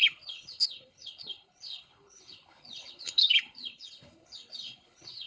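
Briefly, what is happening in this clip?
Caged prenjak singing vigorously.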